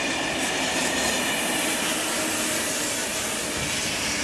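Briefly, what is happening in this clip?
Push-pull passenger train of Corail coaches, pushed by a BB 22400-series electric locomotive, passing at reduced speed: wheels running over the rails with a steady high squeal.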